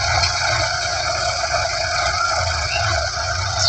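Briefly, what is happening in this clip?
Sonalika RX 47 4WD tractor engine running steadily under load as it pulls a cultivator through dry soil.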